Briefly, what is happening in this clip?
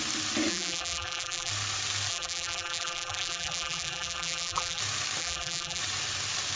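Shredded cabbage, peas, carrots and capsicum sizzling steadily in a hot non-stick pan as they are stir-fried with a plastic slotted spatula, with the odd light scrape of the spatula.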